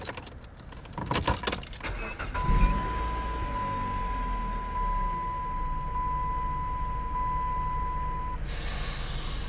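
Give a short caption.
Keys jangling and small clicks and rattles inside a car.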